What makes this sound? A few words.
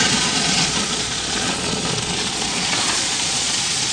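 grilling meat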